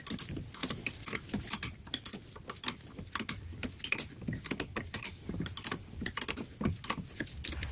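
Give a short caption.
Small hand ratchet clicking in quick runs as the brake caliper bolts are wound in, with light metallic knocks of tools and parts and a few dull knocks.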